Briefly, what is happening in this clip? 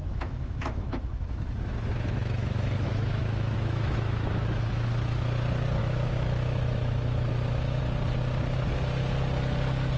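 ATV (four-wheeler) engine running steadily under load as it tows a boat on a trailer up a gravel portage road.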